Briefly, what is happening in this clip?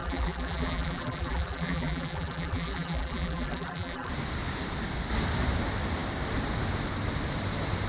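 Waterfall pouring down at close range: a steady, heavy rush of falling and splashing water.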